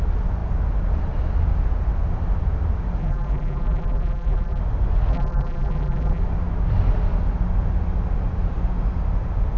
Piatkowo district, Marysienki alotments - morning chirp
a bird chirping in the morning before sunrise. dense noise of the waking city. mother with kids passing by. (roland r-07)